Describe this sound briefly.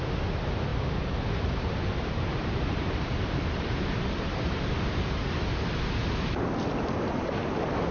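Swollen, muddy river water rushing over a low weir and through rapids: a loud, steady wash of white water whose character shifts a few times.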